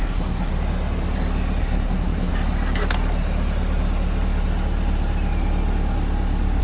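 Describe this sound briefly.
C8 Corvette Stingray's LT2 V8 idling steadily, a low, even hum.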